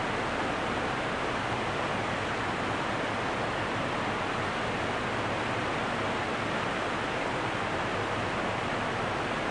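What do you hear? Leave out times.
Steady rushing of water at an Erie Canal lock, an even noise that does not let up.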